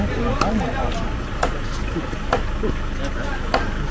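Large knives chopping meat on a wooden chopping board: three sharp chops about a second apart, the last the loudest, with faint voices behind.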